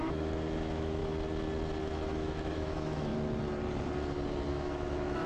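Sportbike engine running hard at steady high revs on the move, with a short wavering in pitch right at the start.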